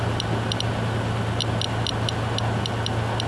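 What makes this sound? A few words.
Geiger counter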